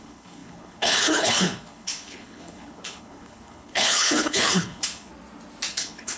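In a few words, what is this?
cough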